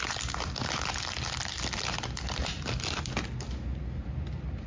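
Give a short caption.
Wax-paper wrapper of a 1993 Topps baseball card pack being torn and peeled open.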